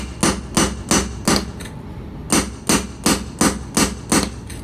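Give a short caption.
Hammer striking a mason's chisel held on a paving stone.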